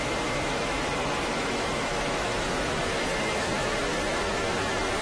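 Overdriven emergency-alert audio: a harsh wall of clipped, static-like noise at full loudness, with faint steady high tones running through it.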